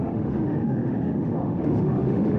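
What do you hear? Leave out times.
Steady cabin noise inside an Airbus A330-200 airliner in flight: the constant rumble of engines and airflow, with faint voices of passengers in the background.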